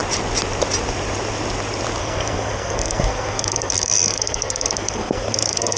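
KastKing Zephyr 1000 spinning reel buzzing with rapid high-pitched clicking while a hooked fish is played on light line. The clicking comes in two spells, starting about halfway in, with a single sharp click just before the second spell.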